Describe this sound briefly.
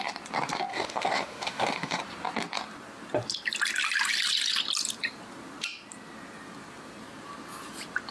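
Spatula stirring diced strawberries with sugar in a ceramic saucepan as they cook down to jam.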